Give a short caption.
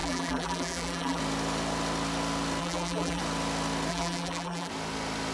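Wheel Horse 417-A garden tractor's engine running steadily.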